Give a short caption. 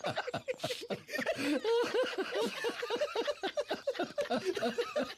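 Several men laughing heartily together in quick repeated bursts.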